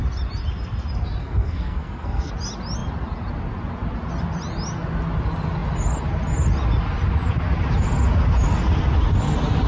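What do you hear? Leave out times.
Small birds chirping over gusty wind on the microphone.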